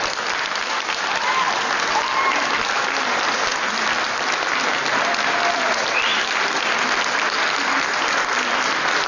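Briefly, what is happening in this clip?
Audience applauding steadily.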